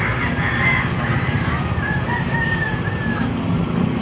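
A rooster crowing once, a long wavering call of about three seconds, over a steady low rumble of street traffic.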